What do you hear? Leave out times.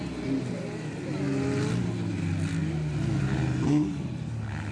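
Off-road racing buggy engines revving hard and backing off again and again as the buggies accelerate down the dirt track and slow for its corners. The pitch keeps climbing and dropping throughout.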